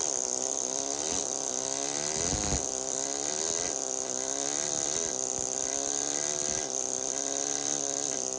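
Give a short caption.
Pneumatic carving hammer running continuously with a chisel cutting into marble, its rapid blows blurring into a steady buzz, with a steady high hiss over it. The pitch wavers now and then as the stroke rate changes under the sculptor's control.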